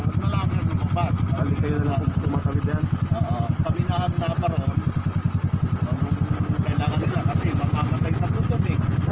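Motorcycle engine idling steadily, a fast, even low pulsing under voices talking.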